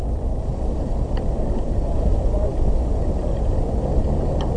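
Wind rumbling on a boat-mounted microphone and water rushing along the hull of a racing eight under way, with two faint knocks about one and a half seconds in and near the end.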